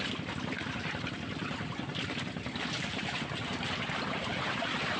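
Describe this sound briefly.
Wind on the microphone and sea water lapping around a bamboo fishing platform, over a steady low hum.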